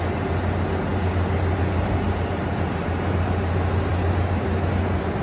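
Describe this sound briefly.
Steady, loud, low mechanical drone with a constant higher hum running through it, unchanging throughout.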